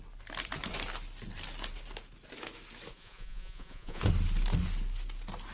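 Plastic shrink wrap crinkling and tearing as it is peeled off a trading-card box, with a louder low thump about four seconds in.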